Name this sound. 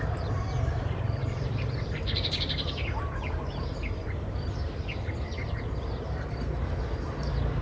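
rooster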